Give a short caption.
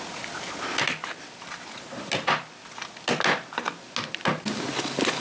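Harley Sportster hydraulic roller lifters (cam followers) being set down in a clear plastic box: light, irregular clicks and knocks of steel on plastic and on each other, with rubber gloves rubbing.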